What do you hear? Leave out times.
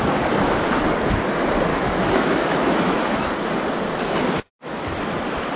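Steady rush of river rapids around an open canoe running white water, with some wind on the microphone.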